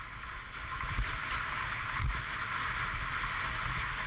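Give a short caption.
Snowboard sliding over hard, wind-packed snow.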